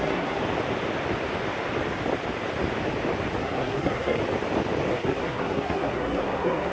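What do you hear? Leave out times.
Ocean surf breaking on the beach: a steady rushing wash that swells and eases gently.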